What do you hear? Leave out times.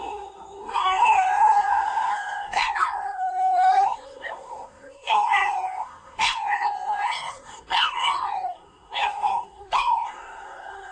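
Rat terrier howling along to a woman's singing: long, wavering, glidingly pitched howls broken by short pauses, with her voice holding lower, steadier notes beneath them.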